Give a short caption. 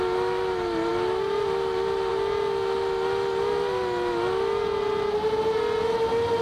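Walkera Rodeo FPV quadcopter's electric motors and propellers whining in flight, close up at the onboard camera. Several steady tones waver and dip in pitch with throttle changes.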